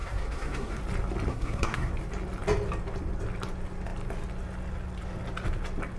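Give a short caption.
A spatula stirring paneer cubes into thick spinach gravy in a nonstick pan: soft scraping and scattered small clicks against the pan.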